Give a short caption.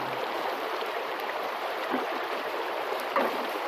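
Creek water rushing steadily, with a dozen or so short sharp knocks scattered through it as an aluminium high-banker sluice is set up on the bank.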